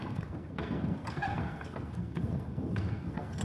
Planetarium-Eise Eisingastraat, Franeker, Nederland - planetarium-the works
Franeker is a very old town that used to have a planetarium. Eise Elsinga was a son of a poor wool woolcomber. Although he was very intelligent, he was not aloud to go to nschool: he had to work. In his free hours he studied mathematics and astronomics. At the age of 15 he published a 650 pages book on mathematics and in 1774-1781 he build a planetarium in his living roomn. It is a wonderfull constructuion of our solar system and very very accurate for many centuries by now.
This is the sound of the heart of the mechanism. The clockwork
Fryslân, Nederland, 26 October 2015, 16:59